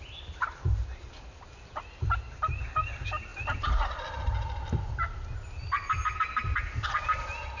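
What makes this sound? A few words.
turkey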